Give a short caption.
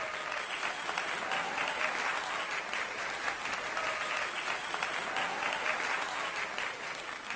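A crowd of wedding guests clapping steadily, dense and unbroken, with faint voices mixed in.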